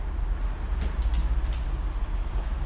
Utena, Lithuania, abandoned soviet barrack
raindrops in abandoned soviet barracks